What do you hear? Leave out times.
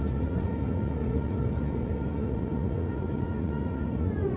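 Airbus A320 cabin: the steady, low rumble of the jet engines and airflow heard from inside.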